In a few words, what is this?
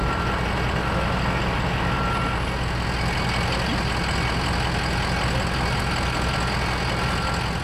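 fire truck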